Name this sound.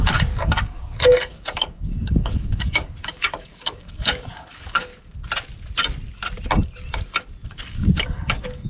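hand tools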